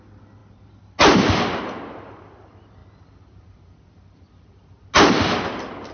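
Two AR-15 rifle shots about four seconds apart, each a sharp crack with a long fading echo. A lighter, sharp knock follows about a second after the second shot.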